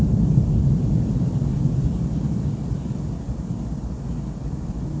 Soundscapes > Nature
STORM-Samsung Galaxy Smartphone, CU Thunder, Booms, Rumbles, Then Heavy Rain Composite Nicholas Judy TDC
Thunderstorm with booms and rumbles, followed by a composite adding heavy rain.